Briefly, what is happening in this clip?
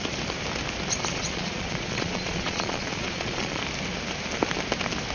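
Steady rain falling on a surface, with many separate drop hits sounding as short clicks.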